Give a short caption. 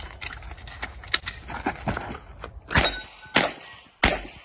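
Semi-automatic pistol fired in rapid strings: dozens of sharp shots, mostly in quick pairs.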